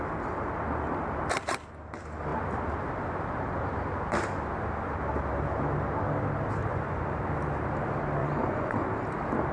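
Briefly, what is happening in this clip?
Airsoft rifle shots.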